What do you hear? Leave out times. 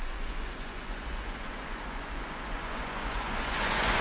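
Night street traffic: a steady low engine and road rumble.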